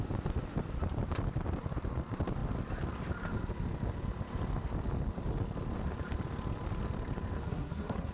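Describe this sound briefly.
Rental go-kart running at racing speed, heard from the driver's seat: the kart's running noise and a steady whine, under heavy wind rumble on the onboard mic.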